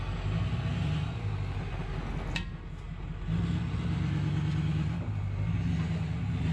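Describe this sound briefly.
Ford F-450 Power Stroke diesel engine revving up and down repeatedly as the heavy dually crawls over rocks. A few sharp pops or knocks come through, the kind of popping the owner puts down to a broken sway bar bushing.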